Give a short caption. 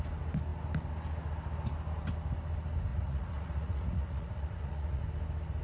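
An engine idling steadily with a low hum.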